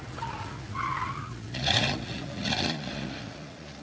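Low engine rumble with a short squeal about a second in and two brief hissing bursts around two and three seconds in.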